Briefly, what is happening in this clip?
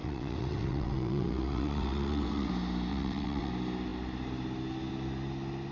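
A single-deck diesel bus pulling away.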